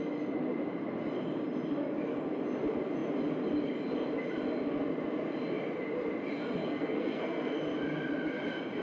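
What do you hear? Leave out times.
Bombardier R142 subway car running steadily through a tunnel, heard from inside the car: a loud, constant rumble of wheels on rail, with thin high wheel squeal coming and going above it.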